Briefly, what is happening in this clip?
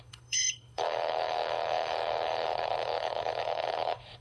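The 27.255 MHz paging transmission heard as bursts of a steady data tone.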